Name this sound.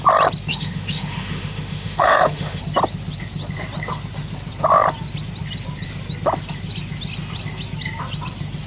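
chicken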